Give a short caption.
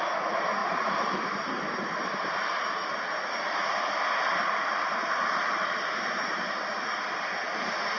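Airbus A350-900's Rolls-Royce Trent XWB turbofan engines running at taxi power as the jet taxies: a steady jet whine over a broad rush, swelling slightly now and then.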